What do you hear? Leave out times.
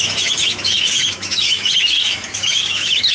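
A flock of caged Gouldian finches calling, many high chirps and calls overlapping with no break.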